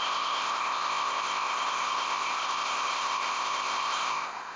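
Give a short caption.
Hair dryer blowing steadily with a high whine.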